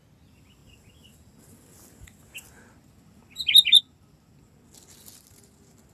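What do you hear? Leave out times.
Sooty-headed bulbuls calling: a few faint chirps.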